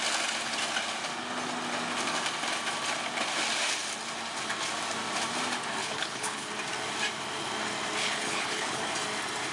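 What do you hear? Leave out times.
Hydraulic excavator bucket tearing apart a fire-damaged wood-frame house: timbers, roofing and siding splintering, cracking and crashing down again and again, over the excavator's engine running.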